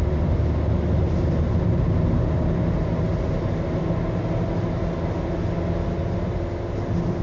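Steady low rumble of road and engine noise inside a moving car's cabin, starting to fade near the end.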